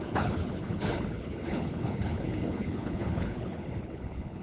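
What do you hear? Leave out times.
Container freight train's wagons rolling past close by: a steady rumble of wheels on rail.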